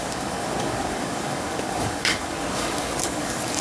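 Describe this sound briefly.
Foil wrapper of a Donruss Optic baseball card pack being torn open and crinkled by hand.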